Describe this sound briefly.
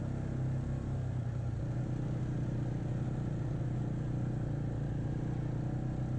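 Single-cylinder four-stroke ATV engine running steadily under throttle on a dirt trail. Its pitch dips briefly a few times as the throttle eases.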